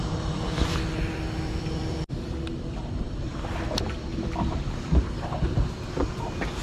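Steady engine hum with wind buffeting the microphone, cutting out for an instant a little over one and a half seconds in, with a few short knocks in the second half.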